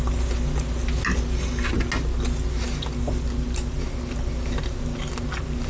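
A metal fork clinks sharply twice against a plate, about a second apart, followed by faint soft chewing of a breaded baked pork chop.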